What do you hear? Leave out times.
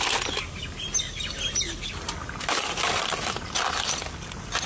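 Steel spoon scooping seasoned french fries off a cloth and dropping them into aluminium foil trays.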